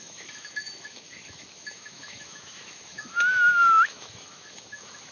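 A sheep bleats once, a single call of well under a second about three seconds in, wavering a little and then flicking upward at the end. The rest is faint yard background.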